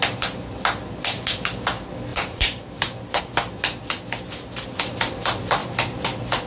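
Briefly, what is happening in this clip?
A hand slapping the base of an upside-down steak sauce bottle, over and over, to knock the thick sauce out.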